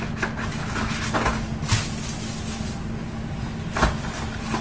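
A cardboard trading-card hobby box handled with a few light rustles and clicks, then set down on the table with a knock about four seconds in, over a steady electrical hum.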